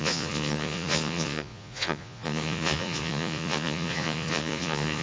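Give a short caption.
Electric sewing machine stitching through paper.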